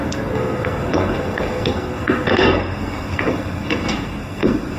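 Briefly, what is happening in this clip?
AA batteries being pulled out of the battery compartment of a Megger MFT1730 multifunction tester by hand: a series of small, irregular clicks and knocks.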